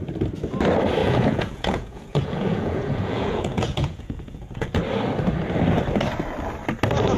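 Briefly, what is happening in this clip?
Skateboard rolling back and forth on a wooden mini ramp: a steady wheel roar broken by frequent sharp clacks and knocks as the board and trucks hit the ramp and coping.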